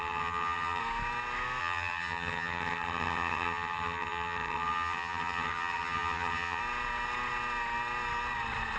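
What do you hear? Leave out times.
Onboard sound of an open-wheel dirt-track race car's engine at racing speed, loud and unbroken.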